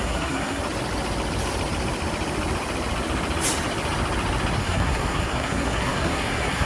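Steady city street traffic: buses and cars running on a wet road. Two short high hisses break through, one about three and a half seconds in and one near the end.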